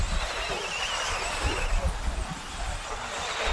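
Trackside sound of 1/10-scale electric 2WD off-road RC buggies racing: a faint wavering motor whine about half a second in, over a steady hiss and low rumble.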